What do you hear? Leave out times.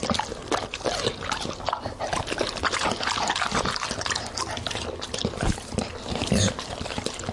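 A Labrador and a golden retriever eating watermelon close to the microphone: a continuous run of wet crunching, chewing and slurping of juice.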